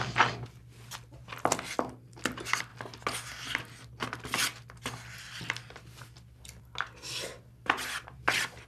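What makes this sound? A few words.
chewing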